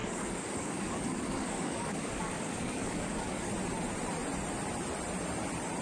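Steady rush of a small waterfall and the shallow stream running over rocks below it.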